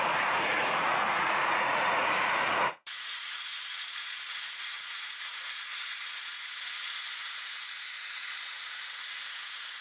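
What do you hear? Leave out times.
Handheld gas blowtorch burning with a steady hissing flame while charring a pine board.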